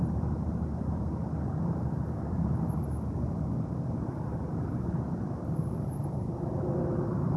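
Steady low rumbling noise, with faint short high chirps a few times.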